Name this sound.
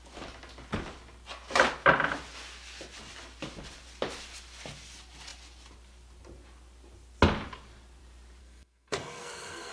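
stand mixer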